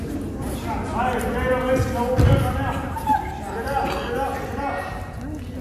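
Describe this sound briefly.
Spectators chattering indistinctly in a gymnasium over a steady background murmur.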